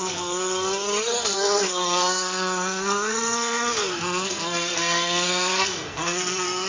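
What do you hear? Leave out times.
Rovan LT305 1/5-scale RC truck's 30.5cc two-stroke gas engine running hard, its pitch climbing and falling over and over as the throttle is opened and let off through the laps, with a few brief drops toward idle.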